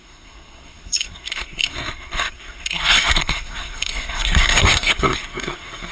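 Handling noise on a small action camera: a sharp click about a second in, then scraping, rubbing and knocking against the camera's housing for about four seconds, loudest near the end, as the camera is grabbed and jostled.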